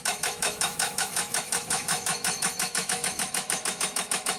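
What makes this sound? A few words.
hydraulic breaker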